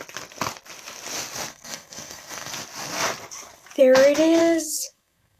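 Plastic bubble mailer and packaging crinkling and rustling as a jersey is pulled out. About four seconds in, a loud, drawn-out excited vocal exclamation lasts about a second.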